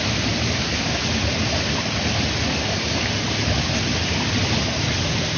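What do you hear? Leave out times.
Steady, even outdoor ambient noise under a forest canopy, with no distinct calls or events.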